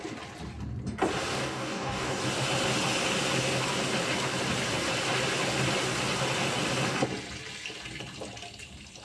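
Direct-drive top-loading washing machine churning a load in soapy water, with a steady rush of water in the tub that starts sharply about a second in and cuts off suddenly near the end, leaving lighter splashing.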